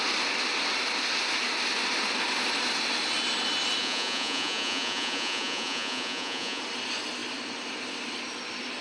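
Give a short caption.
Los Angeles County Fire Sikorsky Firehawk helicopter running on a rooftop helipad: a dense turbine rush with a steady high whine, slowly getting quieter.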